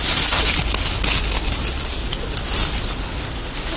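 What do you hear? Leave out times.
An animal's sounds very close to the microphone.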